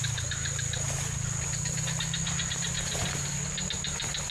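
Evening insects in tall grass: a steady high-pitched drone with a rapid chirping trill, about nine chirps a second, that grows loudest near the end. A low steady hum sits underneath.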